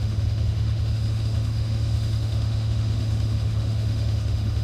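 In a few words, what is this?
tractor engine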